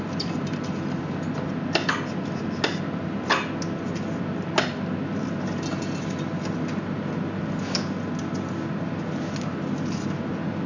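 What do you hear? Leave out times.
Film reels being seated on a telecine machine's spindles and film threaded through its rollers: scattered sharp clicks and clanks of reel and metal parts.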